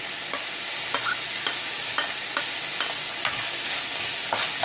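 Chopped onions and green chili sizzling in hot oil in a non-stick wok: a steady hiss, with sharp clicks every half second or so as they are stirred with a plastic spatula.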